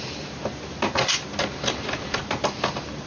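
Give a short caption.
Small Phillips screwdriver driving screws into a laptop's base panel: bursts of quick light clicks and ticks as each screw is turned and seated, with short pauses between.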